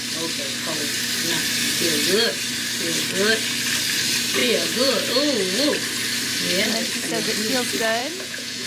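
Tap water running into a sink during hand-washing, played back over a hall's loudspeakers, with a voice sweeping up and down in pitch over it.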